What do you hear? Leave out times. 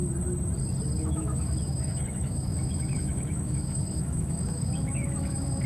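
Insects calling.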